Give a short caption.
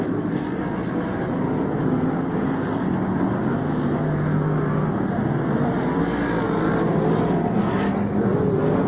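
A pack of BriSCA F1 stock cars' V8 engines racing together on the oval, a continuous loud engine din whose pitch rises and falls as the cars accelerate and ease off.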